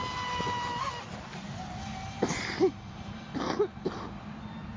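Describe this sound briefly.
Electric RC speed boat's brushless inrunner motor (TP Power 3640, 2080 kV, on 5S LiPo) running at full throttle.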